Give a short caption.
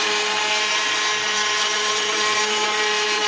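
CNC milling machine's spindle whining steadily as a ballnose cutter mills a pocket in aluminium plate, with a continuous noisy cutting sound under the whine.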